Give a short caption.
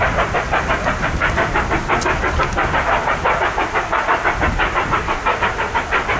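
Pacific-class steam locomotive 3801 working toward the camera.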